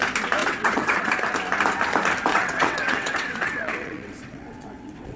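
A small audience clapping and cheering, with a high held cheer over the claps; the applause dies away about three and a half seconds in.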